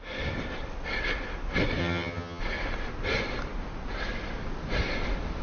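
Heavy rhythmic breathing, like a runner panting, one breath about every three-quarters of a second.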